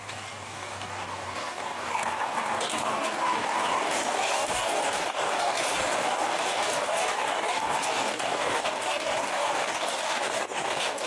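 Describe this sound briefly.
Diesel locomotive passing close by, its engine hum building as it approaches.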